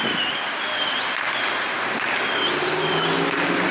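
Vehicle engine running, growing louder over the last second and a half. Sharp pops come every second or so, with a faint repeating high chirp behind them.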